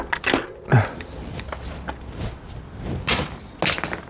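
A few sharp clicks and knocks with quiet gaps between, the loudest about half a second in and again near the end: hard parts being handled as the old rear shock comes off a mountain bike and the new one goes in.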